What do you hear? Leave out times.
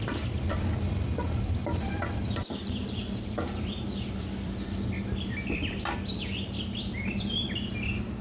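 Prawns frying in masala in a steel karahi, sizzling, stirred and scraped with a metal spatula.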